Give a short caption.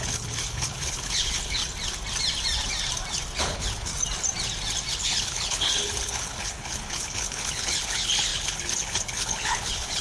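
Birds chirping over a steady outdoor hiss.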